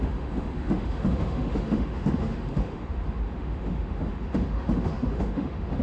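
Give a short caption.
A train of ÖBB Nightjet coaches rolling past: a steady rumble with wheels clacking over rail joints.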